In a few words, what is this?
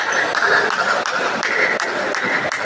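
table tennis ball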